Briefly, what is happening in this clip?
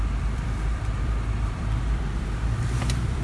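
Inside a car driving over soft sand.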